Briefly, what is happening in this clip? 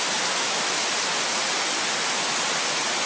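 Heavy rain pouring down steadily, a dense even hiss.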